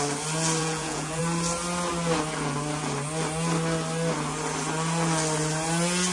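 Electric string trimmer running while cutting grass, its motor pitch rising and dipping over and over as the line meets the grass.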